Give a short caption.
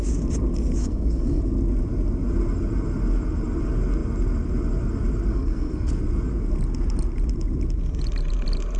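Wind rumbling over the microphone of a bicycle-mounted camera while riding, mixed with tyre and road noise from the bike.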